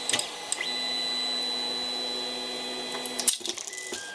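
Creality Ender 3 3D printer's stepper motors running a homing move, a steady whine that jumps to a new pitch about a second in and again near the end, with a couple of sharp clicks.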